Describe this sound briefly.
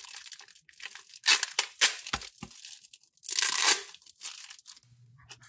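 Packaging being opened by hand: a cardboard booster box slit with a hobby knife and a black foil bag torn and crinkled open, in long stretches of tearing and rustling. Scattered clicks and taps of handling come first.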